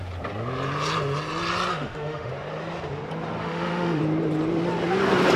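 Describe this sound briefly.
Can-Am Maverick four-seat side-by-side engine revving up and down as it powerslides through dirt.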